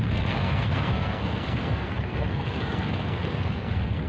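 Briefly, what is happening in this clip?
Wind buffeting the microphone in a low, uneven rumble, over small waves washing in the shallows.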